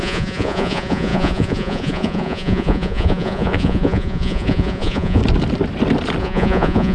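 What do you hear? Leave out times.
Wind buffeting the microphone in a steady rumble, with many short irregular crunches of footsteps on sand scattered with broken shells.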